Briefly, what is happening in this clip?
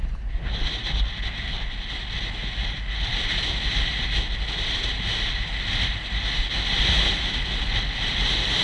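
Wind rushing and buffeting over the microphone of a camera carried by a galloping rider, a steady loud roar with irregular jolts.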